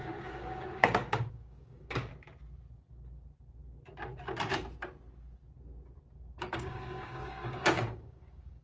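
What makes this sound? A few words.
DVD tray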